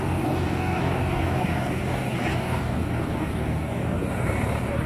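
Diesel tractor engines, a Swaraj towing a John Deere with a loaded paddy trailer through mud, running steadily under load: a low, even engine drone.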